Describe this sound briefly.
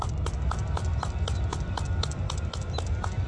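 A steady low rumble of construction machinery.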